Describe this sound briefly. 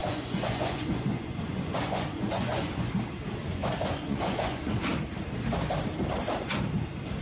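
EF66 DC electric locomotive hauling a container freight train past.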